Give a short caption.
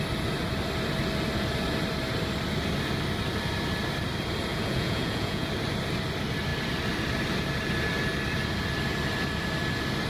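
Helicopter in flight heard from inside the cabin: a loud, steady drone of engine and rotor, with steady high whining tones that come and go over it.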